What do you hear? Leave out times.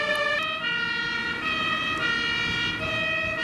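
Road noise from a passing car.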